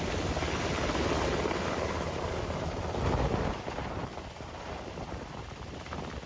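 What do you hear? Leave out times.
Sikorsky S-70 Black Hawk helicopter taking off and flying away.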